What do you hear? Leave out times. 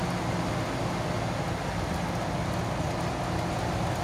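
Steady engine hum and tyre and road noise heard from inside a vehicle cruising on a highway.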